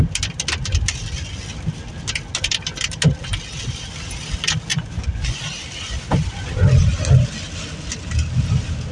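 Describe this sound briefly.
Inside a car driving on a wet road in the rain: a low, steady rumble of engine and tyres, with many short taps and clicks scattered throughout.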